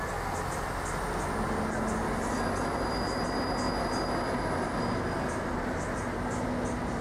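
Busy city street traffic at an intersection: cars and an articulated city bus pulling away in a steady dense rumble. A held mid-pitched hum comes in about two seconds in and fades near the end, with faint high ticking throughout.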